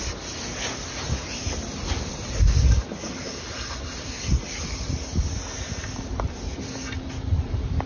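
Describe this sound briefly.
A hand rubbing across the smooth, finished surface of a figured rosewood slab.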